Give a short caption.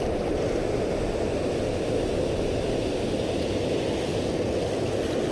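Steady low rushing roar of water pouring over a dam spillway.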